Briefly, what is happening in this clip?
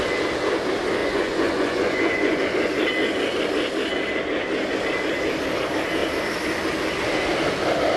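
O-gauge three-rail model trains running past on the track: a steady rolling rumble and clatter of wheels and motors.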